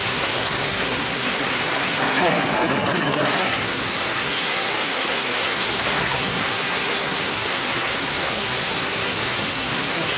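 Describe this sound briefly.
Steady rush of wind over the microphone at road speed, an even hiss with no distinct engine note.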